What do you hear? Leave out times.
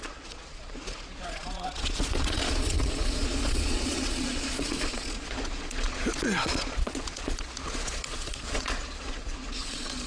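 Full-suspension mountain bike rolling over dirt singletrack: a steady rumble of tyre and trail noise with rattle from the bike and wind on the mic, broken by a few sharp knocks over bumps.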